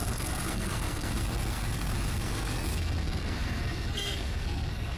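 Auto-rickshaw engine running steadily with road traffic noise, and a vehicle horn honking briefly about four seconds in.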